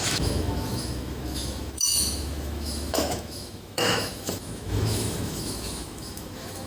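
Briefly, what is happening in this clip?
Spiced masala frying and sizzling in a stainless steel kadai, stirred with a perforated steel spoon that scrapes and clicks against the pan.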